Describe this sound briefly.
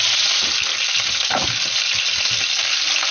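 Flour-coated chicken breast cutlets sizzling steadily as they fry in hot fat in a frying pan.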